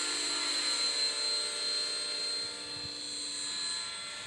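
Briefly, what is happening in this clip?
Outrage Fusion 50 electric RC helicopter with a Scorpion 4025-630kv motor spooling up.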